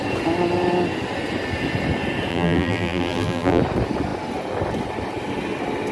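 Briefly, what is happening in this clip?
Steady city street noise, a continuous hum of traffic and machinery.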